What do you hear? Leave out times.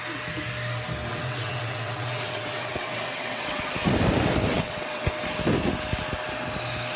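Handheld vacuum cleaner running steadily, its sound shifting now and then as it draws in debris.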